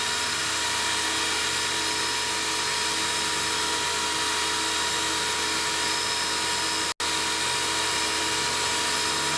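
Milling machine spindle running steadily with a small end mill cutting a 3 mm keyway in aluminium, a steady high whine with hiss. The sound drops out for an instant about six and a half seconds in.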